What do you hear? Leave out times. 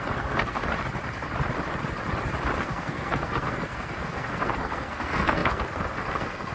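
LHB passenger coaches running at speed, heard from an open doorway: a steady rush of wind and wheels on the track, with a few sharp clicks from the rails.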